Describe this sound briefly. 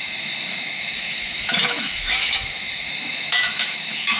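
Steady high chirring of night insects, crickets. A dozen or so sharp clicks and knocks are scattered through it.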